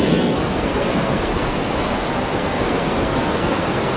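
Ocean surf washing steadily on a rocky reef, with wind on the microphone.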